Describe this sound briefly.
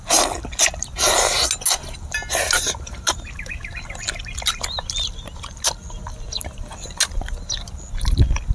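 Close-miked eating: chewing and biting.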